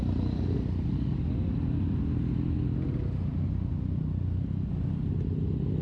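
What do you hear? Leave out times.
Motor scooter and motorcycles riding at speed: a steady engine drone with wind rush.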